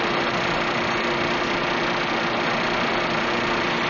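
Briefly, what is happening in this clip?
Steady drone of an idling heavy truck engine, likely the fire ladder truck, over street noise.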